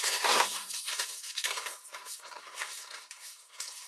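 Metal Merle band clamps clinking and rattling as the clamped hexagonal wood tube is handled and turned over on the bench, with rag wiping. A loud burst of scraping and rattling comes about half a second in, then smaller clinks and scrapes.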